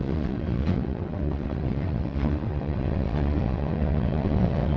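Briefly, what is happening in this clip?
Freight train cars rolling steadily past at close range, their steel wheels running on the rails with a continuous low rumble.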